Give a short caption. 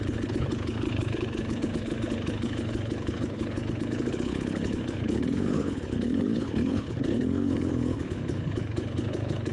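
KTM dirt bike engine under way on rough trail, revving up and down in repeated bursts.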